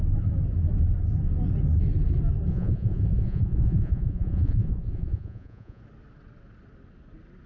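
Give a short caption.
Steady low rumble of a funicular car running along its steep track, heard from inside the car.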